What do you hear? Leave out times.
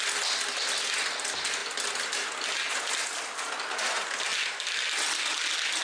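Many marbles rolling and clattering down a plastic Duplo-block marble run: a dense, unbroken rattle of small clicks.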